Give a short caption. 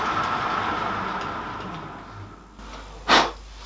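Metal lathe running with a steady whine.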